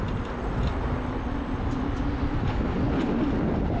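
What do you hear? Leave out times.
A 72-volt hub-motor electric enduro bike being ridden, heard as a steady rushing noise of wind on the microphone and tyre rumble.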